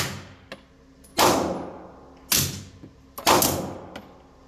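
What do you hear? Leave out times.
Suppressed 9mm pistol, an FN 509 wearing a YHM R45 suppressor, firing subsonic Hush ammunition.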